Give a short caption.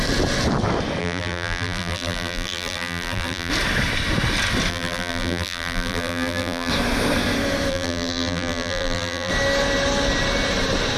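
Caterpillar 320 hydraulic excavator's diesel engine running steadily under digging load.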